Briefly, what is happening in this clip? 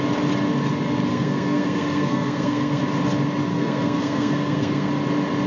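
Gas forge running: a steady, loud rushing drone of the burner with a constant hum under it and a few faint clicks.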